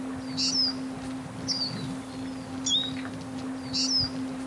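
A small bird calling repeatedly, a short high note that drops in pitch about once a second, over a steady low hum.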